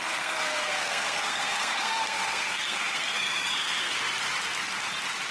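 Theatre audience applauding, with a few voices calling out above the clapping; the applause fades gradually toward the end.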